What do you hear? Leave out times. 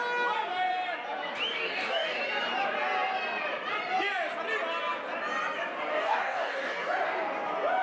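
Wrestling crowd shouting and chattering, many voices over one another at once.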